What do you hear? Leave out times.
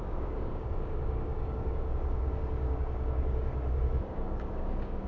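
Transport truck's diesel engine and tyre noise heard from inside the cab while cruising on the highway, a steady low drone.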